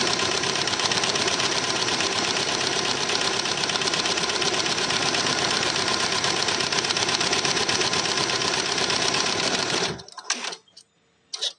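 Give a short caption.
Richpeace computerized embroidery machine running, its needle stitching rapidly and steadily.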